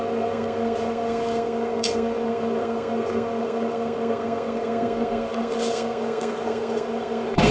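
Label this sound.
hydrogen explosion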